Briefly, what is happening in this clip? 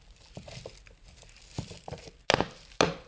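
Hand tools working a 10 mm bolt out of a transmission case: scattered light clicks and rattles.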